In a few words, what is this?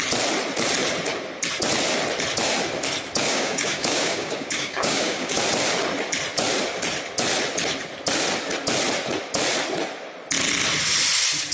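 fireworks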